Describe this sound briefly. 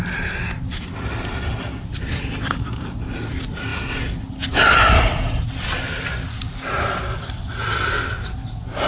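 A rock climber breathing hard and fast close to a body-worn camera.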